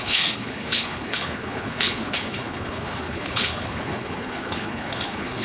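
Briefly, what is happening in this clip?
Steel parts of a Springfield M1A rifle clicking and clinking as it is field stripped.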